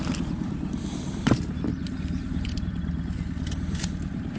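Outboard motor idling steadily, with a sharp knock about one and a half seconds in and a couple of lighter clicks near the end.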